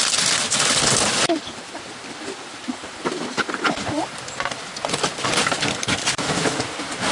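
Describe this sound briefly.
Dry palm fronds rustling and crackling as they are handled and laid over a bamboo roof frame, in several louder and quieter stretches.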